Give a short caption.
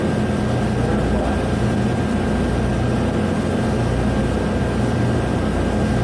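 Steady hum of a shop heating furnace's blower, with a faint high steady tone over it.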